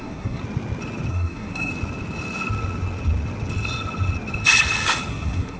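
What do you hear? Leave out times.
On-car brake lathe spinning a cast-iron brake rotor while its cutting bits skim the rusted friction surface: a steady high-pitched ringing over a low motor hum.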